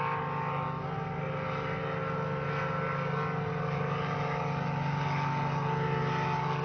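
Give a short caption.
Several racing powerboat engines running flat out together, a loud steady engine drone with the hiss of hulls on the water, swelling slightly.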